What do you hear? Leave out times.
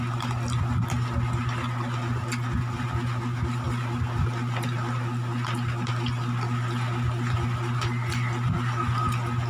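Small clicks and clinks of people eating at a table, with cutlery and plates, over a steady low hum.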